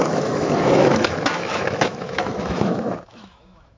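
Skateboard wheels rolling loudly over rough asphalt, broken by several sharp clacks, with the rolling cutting off about three seconds in.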